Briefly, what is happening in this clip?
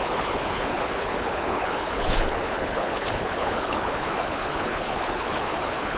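Steady rushing of flowing river water.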